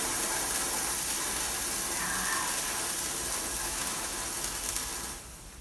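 Hand-held sparklers burning with a steady fizzing hiss that dies away about five seconds in as they burn down.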